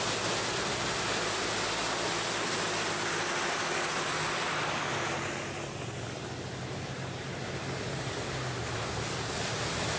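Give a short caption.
Off-road 4x4s, a Toyota FJ Cruiser among them, driving through a flooded mud track: engines pulling under load while the tyres splash and slosh through mud and puddles. The noise swells and eases in waves as each vehicle passes.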